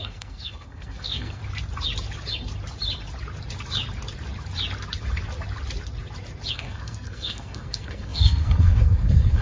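Water trickling and bubbling over the boulders of a garden stone fountain, with short, high bird chirps repeating about once or twice a second. A low rumble swells up near the end.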